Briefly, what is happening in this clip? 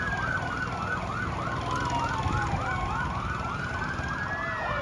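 Several emergency-vehicle sirens sounding at once, wailing up and down in overlapping sweeps.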